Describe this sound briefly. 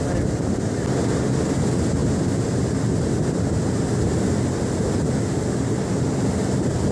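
Steady wind buffeting the microphone over the wash of the sea along a moving ship's hull, with a low steady drone underneath.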